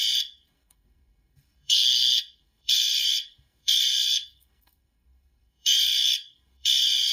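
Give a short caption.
System Sensor L-series P2GRL fire alarm horn strobe sounding the temporal-3 evacuation pattern.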